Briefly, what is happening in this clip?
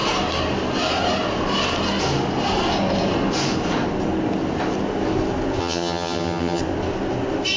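Dover hydraulic elevator car travelling down, heard from inside the cab: a steady hum and rumble.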